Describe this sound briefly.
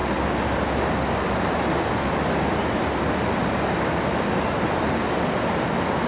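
Steady, even rushing background noise with no bird calls standing out, and a faint steady high hum above it.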